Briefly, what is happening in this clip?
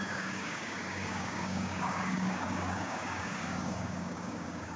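Fire engine's diesel engine running as it pulls out on an emergency call, with its siren sounding.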